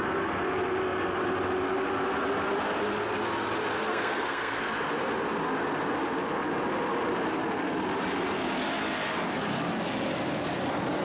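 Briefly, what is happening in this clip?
Dirt-track race trucks' engines running at racing speed, several engines overlapping in a steady, loud drone whose pitches waver up and down.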